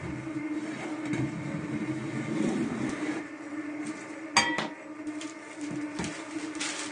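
Stand mixer motor running steadily as it whisks butter and sugar. About four and a half seconds in comes a sharp metallic clink, followed by a few lighter knocks as the metal cake tin and pencil are handled on the worktop.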